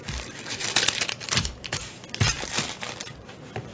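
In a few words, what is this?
packaging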